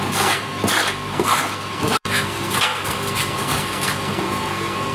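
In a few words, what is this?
knocking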